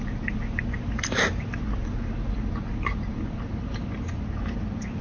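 An elderly cat eating soft wet pâté food from a dish: faint, irregular wet chewing and licking clicks, with one louder smack about one and a half seconds in.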